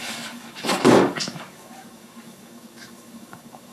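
A single thump with a brief rustle about a second in, then quiet room tone.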